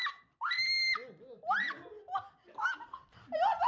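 Women shrieking and crying out in high, rising voices, with one long held scream about a second in, amid laughter.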